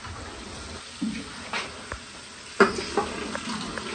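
A few scattered clicks and knocks of kitchen utensils against cookware, the loudest a sharp knock about two and a half seconds in.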